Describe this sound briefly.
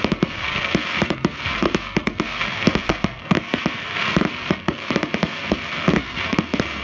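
Fireworks display.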